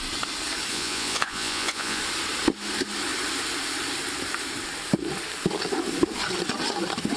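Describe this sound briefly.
Red sugar syrup sizzling steadily in a hot aluminium pot.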